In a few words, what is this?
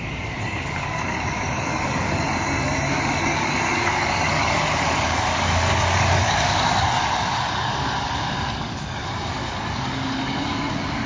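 bus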